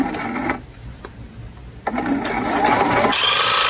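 Electric sewing machine stitching a seam: a short run at the start, a pause of about a second, then a longer steady run from about two seconds in.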